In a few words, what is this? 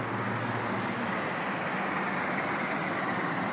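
vehicle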